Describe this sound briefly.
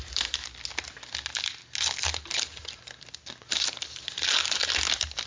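Magic: The Gathering draft booster pack's foil wrapper being torn open and crinkled by hand.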